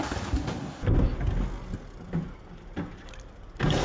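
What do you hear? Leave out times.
Bicycles rolling over a concrete path and a wooden deck, with clicking and rattling from the bikes and a few sharp knocks, across several short cuts.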